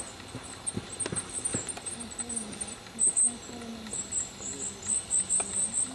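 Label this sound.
insects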